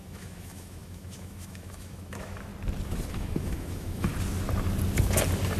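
Footsteps and clothing rustle of a person walking across a carpeted wooden stage, starting about halfway through, over a low steady hum.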